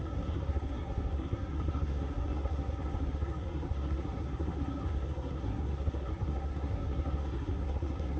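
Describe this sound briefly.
Diesel engine idling steadily: a low, even drone with no revving.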